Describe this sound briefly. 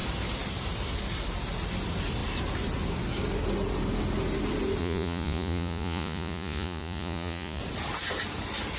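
High-pressure washer jet spraying water onto a mud-caked tractor wheel and rotary tiller: a steady hiss with a few sharper splashes as the jet moves across the metal.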